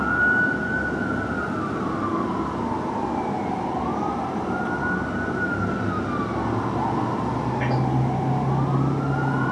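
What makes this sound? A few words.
fire truck siren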